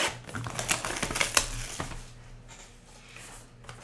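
Trading cards and pack wrappers being handled: a quick run of clicks and crinkles over the first two seconds, then quieter scattered clicks and rustling.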